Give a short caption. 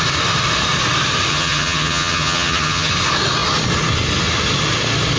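Oxy-fuel cutting torch hissing steadily as it cuts through a steel hydraulic cylinder, with oil inside the cylinder burning at the cut.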